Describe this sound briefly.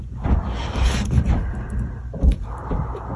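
Handling noise: irregular knocks, taps and scraping as the inspection camera is worked among wooden joists and cables.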